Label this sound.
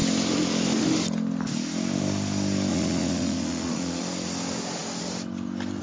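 spray gun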